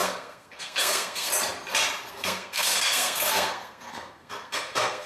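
Irregular knocks and scrapes of hand work on ceramic floor tiles as they are set, in a quick uneven series.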